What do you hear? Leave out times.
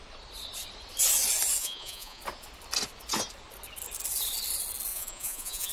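A carbide-wheel glass cutter scoring a curved line on a sheet of stained glass, in a series of scratchy, high-pitched strokes with short squeaky chirps.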